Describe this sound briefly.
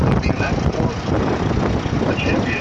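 Steady low rumble of a vehicle driving on a city street, heard from inside the vehicle, with a radio talk-show voice faintly under it.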